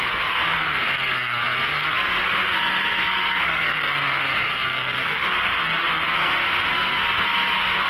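Motorcycle engine heard from onboard while lapping a track, its revs falling and rising again several times through the corners, under a loud steady rush of wind noise on the microphone.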